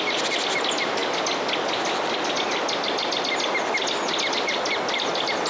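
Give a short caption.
Forest ambience.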